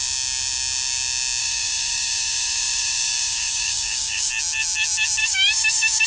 Soundscapes > Nature
Recorded in Chiang Rai, Thailand. 2015. With recorder Sony PCM D50 <3.